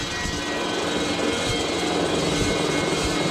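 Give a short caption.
Wire-feed welder arc crackling and hissing steadily on steel.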